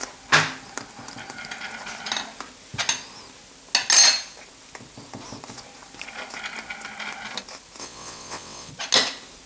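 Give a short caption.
Small cake-decorating tools clinking against the work surface as they are picked up and set down: a few sharp clinks.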